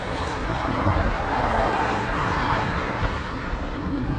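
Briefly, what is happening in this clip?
Road traffic on a bridge approach.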